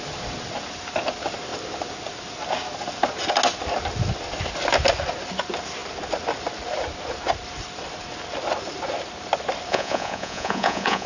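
RC helicopter canopy being handled and pressed onto the helicopter's frame: scattered clicks and knocks, the loudest about three, four and a half, and ten and a half seconds in, over a faint steady tone.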